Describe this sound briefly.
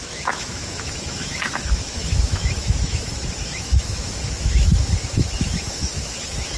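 Outdoor ambience: a steady high hiss.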